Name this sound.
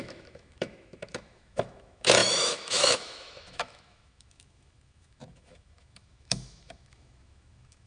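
impact wrench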